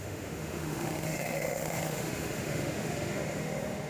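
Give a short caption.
Pickup truck driving in town traffic, heard from its open cargo bed.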